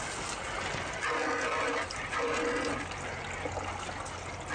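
Water from a hose rushing into a plastic bucket as it is rinsed out and pouring on into a funnel, a steady gush with two louder surges partway through.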